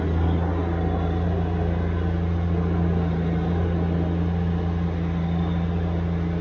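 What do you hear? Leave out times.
Subcompact tractor's diesel engine running steadily at constant speed.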